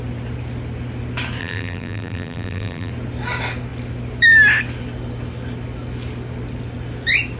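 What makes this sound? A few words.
cockatiel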